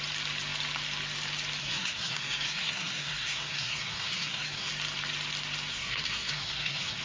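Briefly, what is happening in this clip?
Onions and mushrooms sautéing in oil in a frying pan.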